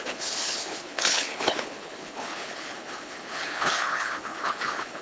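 Soft paper rustles and scrapes from a hand sliding over and handling the pages of a large hardcover book, in a few short bursts.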